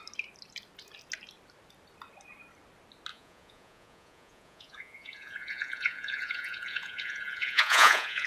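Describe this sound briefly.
Water dripping and trickling at a flowing artesian well.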